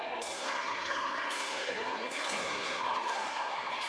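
Three heavy thuds on a wrestling ring's canvas, about a second apart, as a wrestler moves across the mat. Spectators' voices carry over them.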